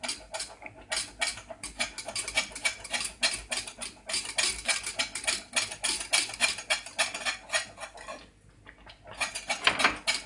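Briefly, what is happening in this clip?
A spoon stirring thick cornmeal porridge in a metal saucepan, with rapid scraping and clicking against the pot.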